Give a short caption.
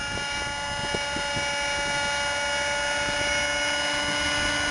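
T-Rex 600 Nitro Pro RC helicopter in flight: its O.S. 50 Hyper nitro glow engine, fitted with a Hatori performance muffler, runs steadily at flying speed with its rotors, a high whine whose pitch shifts slightly now and then.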